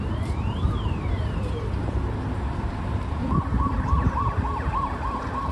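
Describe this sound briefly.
Outdoor street ambience: wind rumbling on the microphone.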